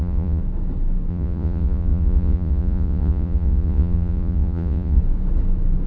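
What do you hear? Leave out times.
Cabin running sound of a KiHa 54 diesel railcar, with its two Niigata DMF13HS diesel engines.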